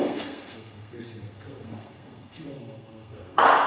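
Two sharp knocks of bocce balls striking, echoing in a large indoor hall: one right at the start with a long ringing decay, and a second just before the end.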